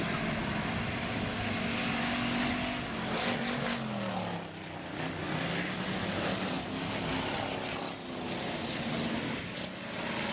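Several dirt-track stock car engines running at speed around the oval in a steady, loud drone. Their pitch drops and the sound dips about four seconds in, then climbs again as they accelerate.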